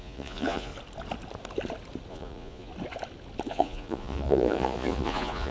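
Shallow river water splashing and sloshing in irregular bursts around a wading angler playing a hooked trout, loudest about four and a half seconds in.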